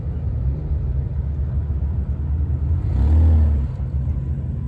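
Widebody BMW M4 driving slowly past, its twin-turbo inline-six running with a steady low rumble. About three seconds in, a brief burst of throttle makes it louder, the engine note rising and falling.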